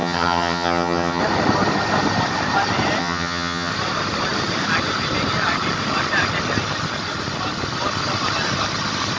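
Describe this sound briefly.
A motorcycle riding at road speed: a steady mix of engine and wind noise, with a man's voice coming through faintly now and then.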